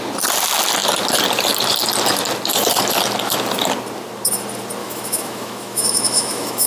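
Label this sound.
stuffing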